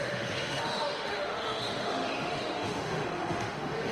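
Busy gym noise: many basketballs bouncing on a hardwood court, with the chatter of players' voices and a few short high squeaks from sneakers.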